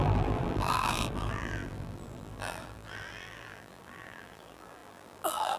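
A man gasping and breathing hard in short ragged breaths, with a louder strained gasp near the end.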